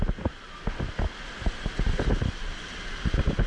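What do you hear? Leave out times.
Water sloshing and splashing close to the microphone as it moves through a splash pad's shallow pool, in uneven surges, over the steady hiss of the fountain jets.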